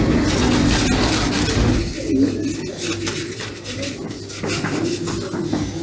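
Soft handling and rustling of a folded paper towel, with a faint thump about two seconds in. A faint, wavering, whine-like tone sounds in the background.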